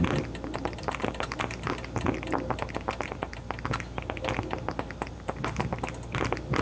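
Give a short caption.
Bialetti Mini Express moka pot on an electric coil burner, crackling and popping irregularly as it brews.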